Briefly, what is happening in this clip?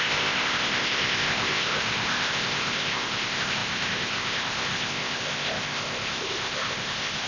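Fountain jets falling and splashing steadily into a pool, an even rush of water.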